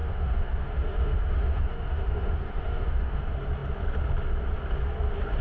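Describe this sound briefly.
Mountain bike ridden over a dirt and gravel trail: a continuous low rumble of wind and tyre noise on the bike-mounted camera's microphone, with sharp knocks and rattles now and then as the bike hits bumps.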